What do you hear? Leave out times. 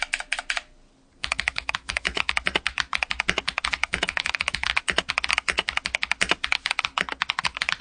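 Fast, continuous typing on a VortexSeries GT6 65% mechanical keyboard modded with a polycarbonate plate, softer gaskets, KTT Strawberry linear switches and AKKO ASA keycaps: a dense run of keystroke clacks, broken by a few brief pauses.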